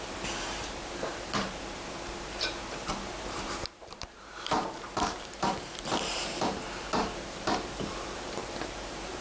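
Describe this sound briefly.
A toddler drinking from a plastic sports bottle: scattered small clicks and knocks of the bottle and table with sniffs, over quiet room hiss.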